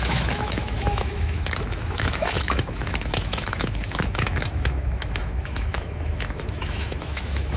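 Otters moving about: irregular light clicks and taps over a steady low rumble.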